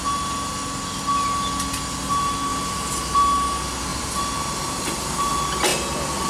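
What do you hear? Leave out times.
Stadler GTW 2/6 diesel multiple unit pulling away from a station and running close past: a low engine drone.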